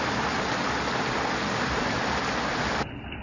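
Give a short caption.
Small forest waterfall and mountain stream rushing steadily over rocks.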